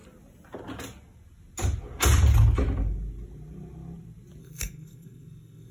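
A loud, muffled thump with rustling about halfway through, then a single sharp click near the end.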